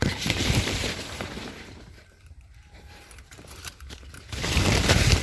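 Rustling and crinkling as jackfruit leaves and branches brush past, in two swells of about a second and a half each: one near the start and one near the end.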